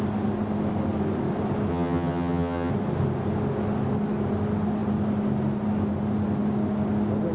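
Paint spray booth's ventilation fan running steadily: an even rush of moving air over a constant low hum.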